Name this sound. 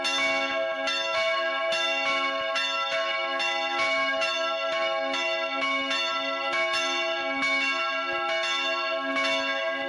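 church bell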